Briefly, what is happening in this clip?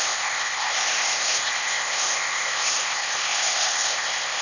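3D-printed blown Hemi V8 model engine running on its first startup, a small electric motor spinning the printed crank, belts and supercharger with a steady, high-pitched mechanical whirring clatter, like a small drill.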